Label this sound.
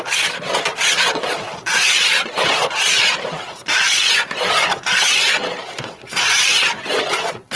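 scraper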